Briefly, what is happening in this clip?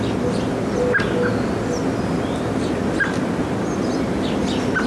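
Garden birds chirping.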